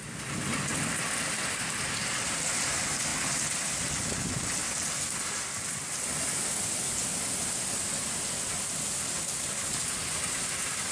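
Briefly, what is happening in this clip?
Heavy rain pouring down in a thunderstorm, a dense steady hiss of rain on surfaces.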